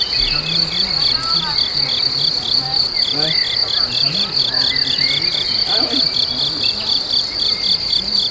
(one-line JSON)
{"title": "Chemin des Tigneux, Chindrieux, France - grillons et chevaux", "date": "2022-04-17 16:20:00", "description": "Près d'une prairie les grillons s'en donne à coeur joie, rencontre de propriétaires de chevaux .", "latitude": "45.82", "longitude": "5.85", "altitude": "327", "timezone": "Europe/Paris"}